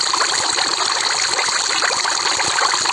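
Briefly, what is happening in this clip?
Aquarium water bubbling and trickling steadily, a dense unchanging wash with fine crackling of bubbles.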